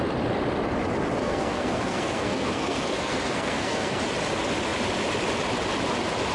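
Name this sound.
rushing water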